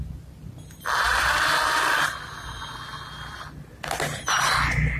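A cordless drill fitted with a hex nut-setter socket bit being handled. An even hiss lasts a little over a second, starting about a second in, and a cluster of sharp clicks and a short scrape of plastic and metal follows near the end.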